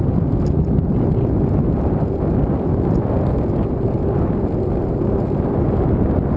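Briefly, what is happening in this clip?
Wind buffeting the microphone of a camera on a moving bicycle, over the rumble of tyres rolling on asphalt.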